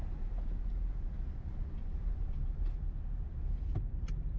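Inside a pickup truck's cab while driving on a wet, snowy road: a steady low rumble of engine and tyre noise, with a few faint clicks.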